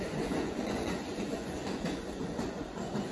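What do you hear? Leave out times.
A New York City subway train pulling out and accelerating past: its traction motors give a rising whine, and the wheels rumble and clatter over the rail joints. The sound builds to a loud passing rumble.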